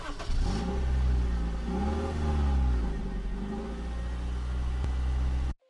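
Engine revving, its pitch rising and falling a few times over a steady low running note, then cutting off suddenly near the end.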